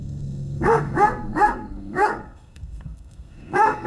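A Doberman barking in alert at something beyond the garden hedge: a low growl, then a quick run of four deep barks, a short pause, and another bark near the end.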